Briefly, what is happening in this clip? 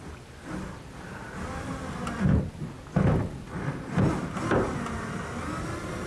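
A few knocks on the wooden cabinet.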